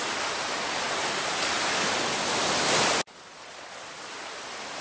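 Steady wash of surf and wind at a beach, slowly swelling, that breaks off abruptly a little past three seconds in and comes back quieter.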